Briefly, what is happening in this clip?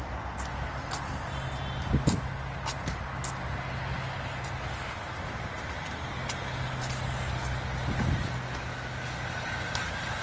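Road traffic: car engines running with a steady low hum and road noise. A couple of brief knocks stand out.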